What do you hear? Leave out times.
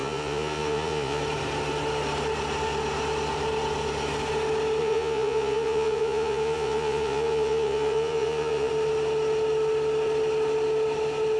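Homemade electric outboard's roughly 2-horsepower electric motor running steadily under load, turning a propeller made for a 15-horsepower gas outboard: a loud, constant, even-pitched whine.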